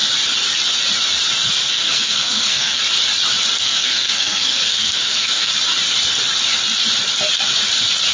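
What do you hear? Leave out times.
Rain falling steadily on a wet asphalt road, an even hiss.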